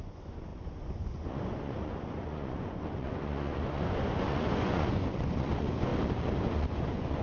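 Wind buffeting the camera's microphone during a tandem parachute descent under an open canopy, a rushing noise that grows louder from about a second in and eases slightly near the end.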